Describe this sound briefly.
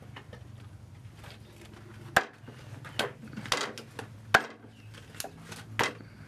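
Meat cleaver chopping boiled chicken on a wooden chopping board: sharp, irregular knocks in short runs with pauses between them.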